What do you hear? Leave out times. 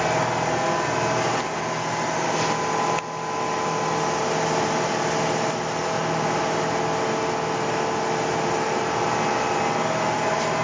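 Hurco BMC-20 CNC vertical machining center running under power.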